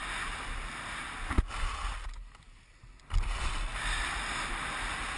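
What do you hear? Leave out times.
Skis scraping and carving over hard-packed halfpipe snow, with wind rushing over the helmet camera's microphone.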